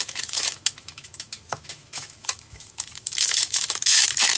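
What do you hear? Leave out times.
2019 Topps Update baseball card packs, with foil wrappers, being torn open and crinkled by hand one after another.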